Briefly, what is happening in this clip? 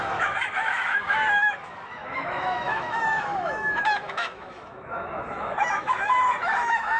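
Several gamecock roosters crowing, their crows overlapping one after another at different pitches.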